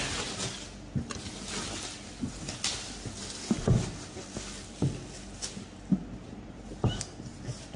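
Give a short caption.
Clear plastic shrink-wrap being cut, torn and peeled off a cardboard box, crackling and rustling in irregular bursts.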